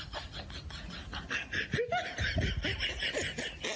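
People laughing, over a steady hiss.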